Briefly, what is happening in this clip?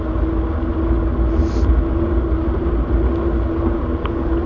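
Bicycle riding at a steady pace on a paved trail: wind rumbling on the camera's microphone over steady rolling noise and a steady hum, with a few faint ticks.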